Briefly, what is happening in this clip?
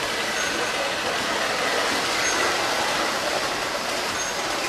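Lionel O-gauge model train running on three-rail track.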